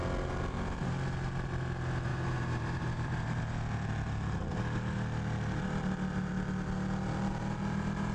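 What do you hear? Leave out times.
Ducati 1199 Panigale's Superquadro L-twin engine under way, revs rising and falling with the throttle, with several abrupt pitch steps at gear changes, over steady wind rush.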